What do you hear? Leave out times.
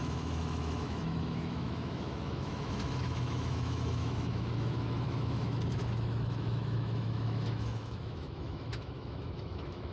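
Semi-truck's diesel engine running, heard from inside the cab while driving, its note shifting in steps as the speed changes.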